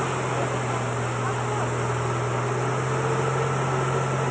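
Steady rushing hiss of a high-pressure water hose spraying, over a constant low hum from an engine-driven pump.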